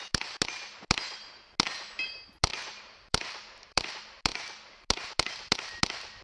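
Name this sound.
carbine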